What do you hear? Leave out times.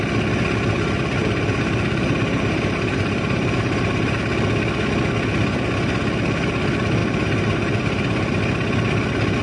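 Steady, unchanging drone of a barge's onboard engine machinery running during sand unloading, with several steady tones over it.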